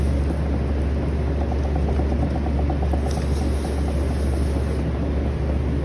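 Electric potter's wheel running with a steady low hum while wet clay is centered and coned up on the spinning wheel head, with a soft rubbing of hands on the clay over it.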